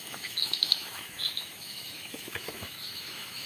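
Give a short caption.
Crickets and other insects chirping in a dense, continuous chorus of quick repeated high chirps over a steady shrill. Now and then there is rustling and a few sharp knocks from someone moving through undergrowth.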